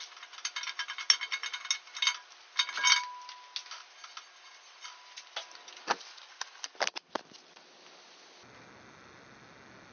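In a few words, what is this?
power tool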